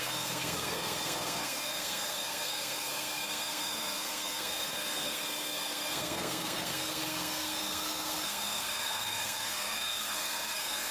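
Handheld electric drill with a paddle mixer running steadily with a high whine, churning a basin of thick starch paste as it thickens into the cooked paste for ba wan skins.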